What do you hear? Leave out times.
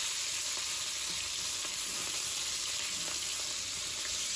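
Two whole sarputi (olive barb) fish sizzling steadily as they shallow-fry in hot oil in a steel wok.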